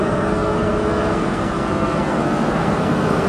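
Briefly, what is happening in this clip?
A vehicle's engine running steadily while travelling.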